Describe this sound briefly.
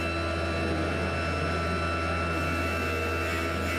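Schnitzer CNC wood lathe running and cutting a wooden spindle blank: a steady machine whine over a loud, even rush of noise and a low hum.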